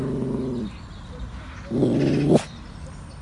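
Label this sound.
dog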